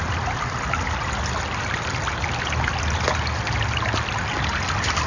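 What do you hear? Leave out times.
Shallow stream trickling over rock ledges and stones: a faint, steady water sound.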